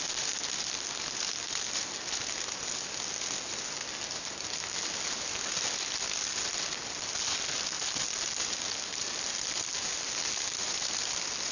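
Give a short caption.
Rattlesnake rattling its tail in a steady high buzz, the warning sound of a disturbed snake.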